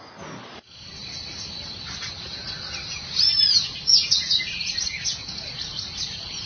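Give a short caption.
Wild birds chirping and calling, with quick arching chirps and short trills over a steady high-pitched hum.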